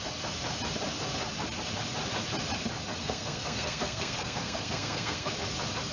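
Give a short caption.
1898 steam locomotive running, with a steady hiss of steam and rumble from the cab.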